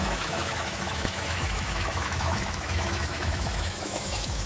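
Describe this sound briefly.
Water gushing from a large corrugated hose into a pool of water rising against a door, a steady rushing and splashing.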